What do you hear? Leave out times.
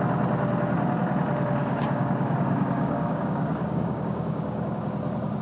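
Log skidder's diesel engine running steadily under load as it drags a big oak log with its grapple, gradually fading as the machine moves off.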